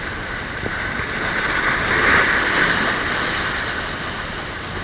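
Sea wave washing in over shore rocks: a hiss that swells, peaks about halfway through and dies away over a few seconds.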